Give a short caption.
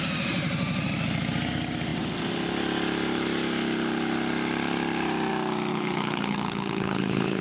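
Harley-Davidson Softail's V-twin engine revved up and down again and again during burnouts, its pitch rising and falling with each blip of the throttle.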